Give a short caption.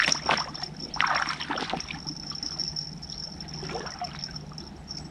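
River water splashing and sloshing in irregular bursts in the shallows as a hooked fish is played on a feeder rod and thrashes at the surface near the bank.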